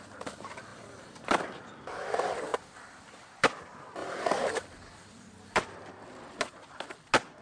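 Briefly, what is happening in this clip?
Skateboard on a concrete skatepark: wheels rolling, with many sharp cracks from tail pops and landings and a few longer scrapes of the board on ledges.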